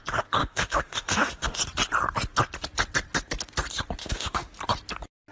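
Kitten sucking and chewing on a finger: quick, wet smacking clicks, several a second, close to the microphone. They stop abruptly near the end.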